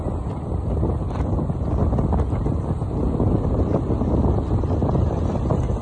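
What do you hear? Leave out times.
Wind rushing over the microphone of a moving motor scooter, a steady low buffeting with the ride's road and engine noise mixed in underneath.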